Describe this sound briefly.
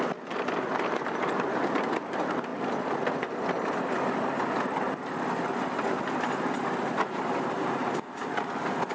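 A 12-inch gauge miniature ride-on train rolling along its track, heard from aboard: a steady rumble of the cars on the rails with irregular clicks from the wheels.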